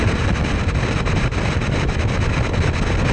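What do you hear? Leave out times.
Motorboat running across open water, a steady rumble mixed with wind buffeting the microphone.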